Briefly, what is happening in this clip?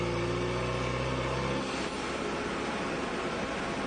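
UAZ 452's 2.5-litre four-cylinder petrol engine, running on a newly fitted SU carburettor, heard from inside the cab on a test drive.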